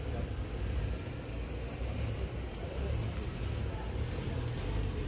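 Steady low rumble of outdoor street ambience, with no distinct single event standing out.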